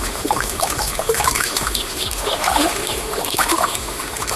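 Shallow water lapping and splashing in small irregular bursts around an angler's hands and waders as a carp is released back into the lake.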